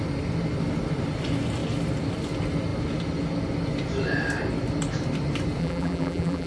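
Steady low hum of a kitchen range hood fan, with a few faint clicks and a brief higher squeak about four seconds in.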